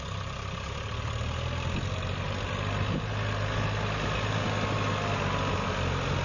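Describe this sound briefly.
Tractor diesel engine running hard under load while hauling a loaded trolley, a steady low engine note.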